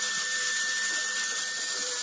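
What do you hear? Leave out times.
Angle grinder with a sanding disc running steadily against wood, a steady whine over the sanding noise.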